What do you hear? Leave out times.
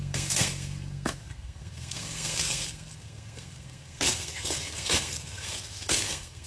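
A blade chopping sugarcane stalks: a run of sharp, irregular knocks, a dozen or more, with short pauses between.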